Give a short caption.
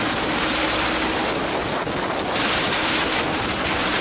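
Gipokombi RC 130 mobile tracked crusher running and crushing broken concrete: a steady, loud noise of machinery and rubble.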